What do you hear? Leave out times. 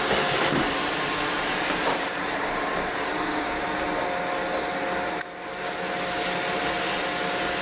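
iRobot Roomba robot vacuum running: the steady whir of its vacuum motor and brushes, carrying a few faint steady tones.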